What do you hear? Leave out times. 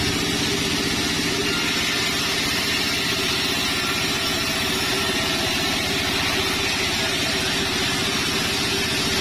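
Sawmill log bandsaw and its drive running steadily while ripping sengon logs into slabs.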